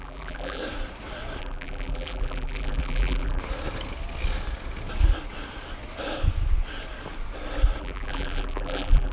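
Mountain bike rolling down rough dirt singletrack: a steady rumble and rattle of tyres and bike over loose ground, with four low thumps from bumps in the second half. The rider is breathing hard, about one breath a second.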